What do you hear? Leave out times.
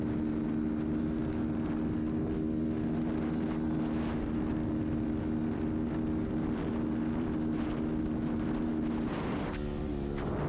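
Kuba Black Cat motorcycle engine running at a steady cruising pitch, with wind noise on the microphone.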